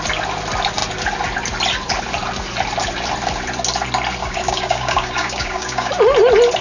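Kitchen faucet running onto a plate in a stainless-steel sink while a budgie splashes and flaps in the water. About six seconds in, a short wavering warble is the loudest sound.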